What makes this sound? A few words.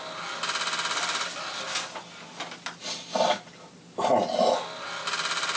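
floppy disk drive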